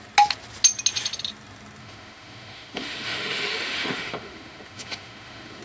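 A few sharp metallic clinks and a ringing tap, then a run of lighter clinks, from the metal parts of a vertical countertop rotisserie oven, over a steady low hum. Later comes a hiss lasting about a second and a half.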